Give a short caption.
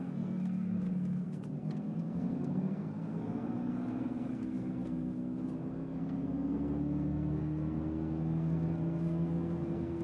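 Cabin sound of a 1999 BMW 328i (E46) pulling away.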